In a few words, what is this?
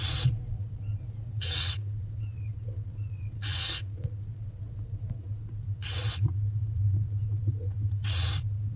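barn owl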